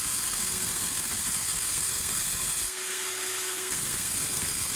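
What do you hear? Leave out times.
Belt-type pipe notcher grinding a notch into a round steel pipe: the abrasive belt and its motor run loudly and steadily, a dense grinding hiss over a constant hum.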